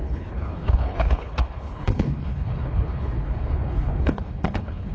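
Aerial fireworks shells bursting in a display: about nine sharp bangs in quick clusters, about a second in, about two seconds in and again near the end, over a steady low rumble.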